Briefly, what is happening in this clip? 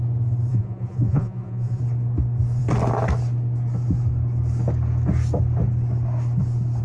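Steady low hum under scattered light knocks and rustles of paper and a pencil being handled.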